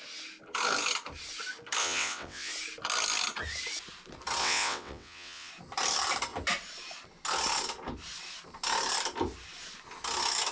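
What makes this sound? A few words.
ratchet wrench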